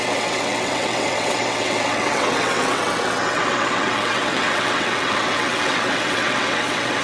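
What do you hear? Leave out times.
Gas torch flames burning with a steady rushing hiss while heating a fluxed bandsaw blade joint to flow silver solder.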